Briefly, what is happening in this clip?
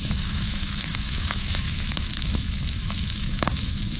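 Butter sizzling and bubbling as it melts in a cast-iron skillet over a wood campfire.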